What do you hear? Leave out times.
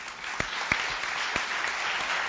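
Audience applauding.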